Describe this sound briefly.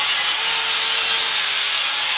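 Handheld electric power tool running steadily against wood, a continuous whine over the grinding noise of the cut, its pitch dipping and recovering slightly as the load changes.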